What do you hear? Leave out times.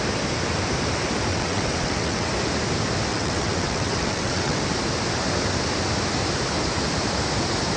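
Fast mountain river rushing over rocks, a steady rush of white water.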